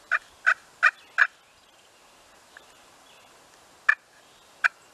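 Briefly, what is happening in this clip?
Turkey clucking: short, sharp notes, sometimes singly and sometimes in quick runs of four or five, over a faint steady hush of woods.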